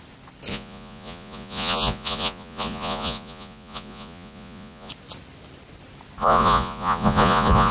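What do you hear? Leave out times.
Handling noise of cardboard packaging and small metal vape-tank parts: irregular rustling, crinkling and clicking in three spells, with a few sharp clicks.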